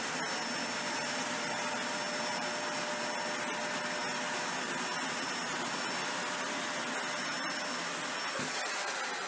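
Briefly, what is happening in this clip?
Dyson Ball Animal 3 upright vacuum running on carpet with its brush roll along a wall: a steady rushing hum with a thin high whine.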